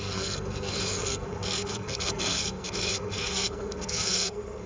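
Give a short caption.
Skew chisel cutting a spinning wooden handle blank on a wood lathe: uneven rasping and scraping of the edge on the wood.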